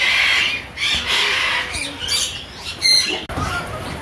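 Pouter pigeons moving and flapping their wings in a wire cage: hissy rustling bursts, and a brief clatter about three seconds in.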